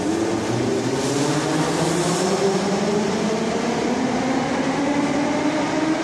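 81-717/714 'Nomernoy' metro train pulling out of a station, its traction motors whining in a steadily rising pitch as it accelerates.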